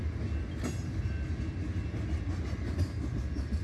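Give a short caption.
Freight train cars rolling past: a steady low rumble of steel wheels on rail.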